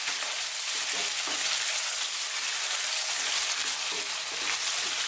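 Cubes of beef frying in hot coconut oil with curry leaves and dried red chillies in a non-stick wok, stirred with a wooden spoon: a steady sizzle as the outside of the meat browns over above-medium heat.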